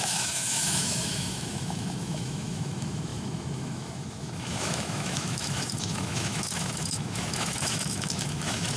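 Canned chili poured into a hot pot on a gas canister stove, sizzling loudly as it hits the pan about half a second in, over the steady rush of the burner. From about four and a half seconds in, a plastic noodle packet crinkles as dry crumbled instant noodles are shaken out onto the chili, in quick rustling ticks.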